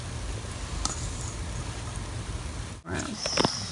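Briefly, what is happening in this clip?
A dog at a steel bowl of soaked kibble, over a steady low rumble.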